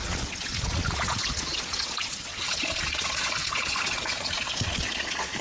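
Water trickling: a faint, steady hiss of running water with small splashes through it.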